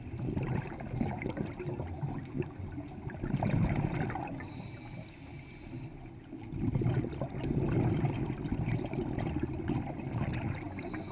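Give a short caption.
Scuba diver breathing through a regulator underwater.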